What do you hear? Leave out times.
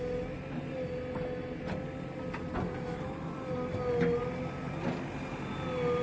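JCB 3DX backhoe loader's diesel engine running under load with a steady whine that wavers slightly as the backhoe arm digs a trench. A few sharp metallic knocks come from the arm and bucket.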